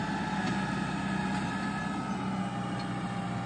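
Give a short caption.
Kubota M6040 tractor's diesel engine running steadily as the tractor works the field with its front blade and disc harrow.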